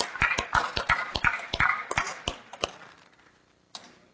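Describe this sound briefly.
Applause dying away.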